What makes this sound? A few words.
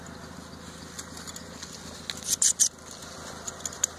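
trap chain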